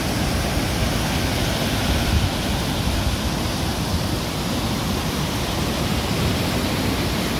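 Rushing water of a mountain stream or falls, a steady, even noise without breaks.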